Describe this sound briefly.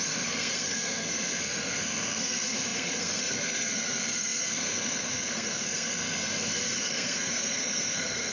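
A Fairchild Republic A-10 Warthog's General Electric TF34 turbofan engines running steadily on the ground: a constant jet rush with a high whine held at one pitch.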